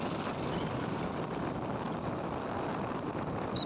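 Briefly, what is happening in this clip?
Steady rush of wind over the microphone with road noise from a moving vehicle.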